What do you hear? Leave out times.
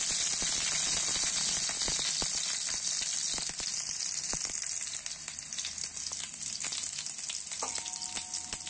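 Cumin seeds and chopped green chillies sizzling and crackling in hot oil, the tempering (tadka) for dal.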